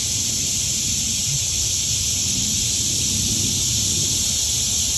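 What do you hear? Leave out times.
A steady, high-pitched, unbroken chorus, which the uploader takes for tree frogs singing their rain songs, over a low rush of breeze in the trees.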